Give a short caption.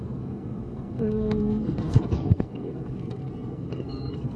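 City outdoor ambience: a steady low traffic rumble with distant, unintelligible voices calling out now and then.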